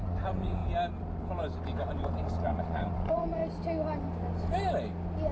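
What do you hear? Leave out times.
BMW M Roadster's straight-six engine running steadily under way, heard from the open-top cockpit.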